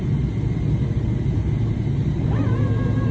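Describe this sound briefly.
Jet airliner cabin noise while taxiing after landing: a steady low rumble from the engines and air systems.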